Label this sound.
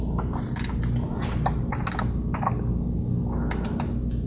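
ratchet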